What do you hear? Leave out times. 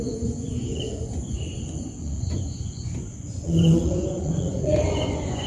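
Crickets trilling steadily in the night, a constant high-pitched drone.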